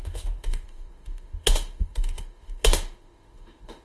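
Typing on a computer keyboard: a quick run of keystrokes with two heavier key presses a little over a second apart, near the middle.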